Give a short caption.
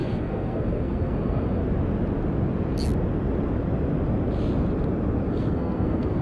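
Steady wind rumble on the microphone.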